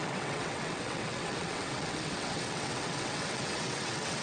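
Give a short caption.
Automatic car wash heard from inside the car.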